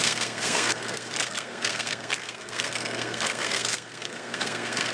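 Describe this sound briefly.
Street-food stall kitchen noise: a steady hum running under irregular clatter and sharp knocks of utensils and cookware, with voices in the background.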